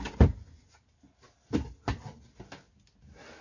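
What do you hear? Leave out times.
Cardboard shipping box being opened and handled by hand: flaps rustling and scraping, with a series of short knocks.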